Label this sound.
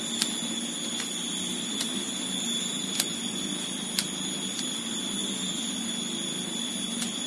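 scissors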